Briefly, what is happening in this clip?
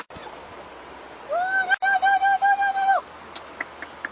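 Dogs and puppies feeding.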